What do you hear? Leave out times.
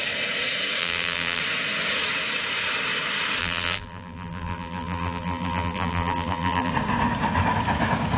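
Ride-on 7½-inch gauge live-steam train running past, steam hissing over the rumble of wheels on the rails.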